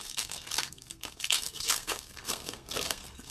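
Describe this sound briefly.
Foil wrappers of football trading-card packs crinkling in the hands as the packs are torn open, an irregular run of crackles.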